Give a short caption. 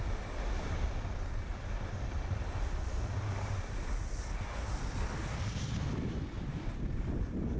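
Wind buffeting the microphone with a loud, steady rumble during a downhill ski run, over the hiss and scrape of skis sliding on packed, groomed snow, surging now and then.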